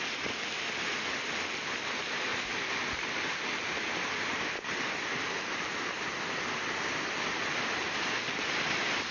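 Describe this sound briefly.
Water rushing and splashing over rocks in a monsoon-swollen waterfall cascade, a steady hiss of white water.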